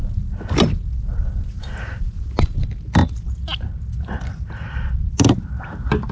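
Several sharp knocks and thuds, spaced a second or two apart, over a steady low rumble.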